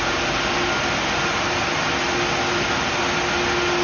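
Three 120 mm radiator fans of an Arctic Liquid Freezer III Pro 360 AIO cooler running fast, around 3000 RPM, giving a steady whoosh of air with a constant hum-like tone through it. At this speed the cooler measures about 55.5 dB, quite a bit louder than the non-Pro model.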